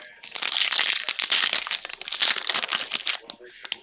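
Foil trading-card pack wrappers crinkling and crackling as they are handled, in a dense run of sharp crackles that thin out over the last second or so.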